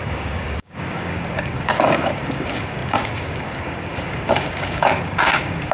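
Chopsticks stirring instant noodles in an electric cooking pot, knocking and scraping against the pot's bowl in short, sharp, irregular clicks from about one and a half seconds in, over a steady low hiss.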